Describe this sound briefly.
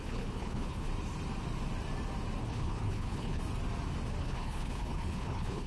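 Rear-mounted diesel engine of a Mercedes-Benz OH-1626 coach idling close by, a steady low rumble.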